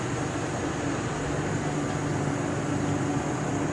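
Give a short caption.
Steady rushing of the fast-flowing, flooded Orange River, with a steady low hum running through it, growing gradually louder.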